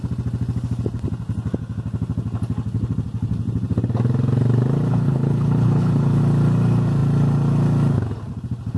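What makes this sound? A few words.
ATV engine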